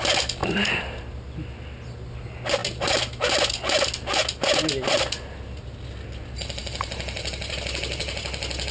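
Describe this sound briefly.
Airsoft guns firing, sharp cracks in an irregular series.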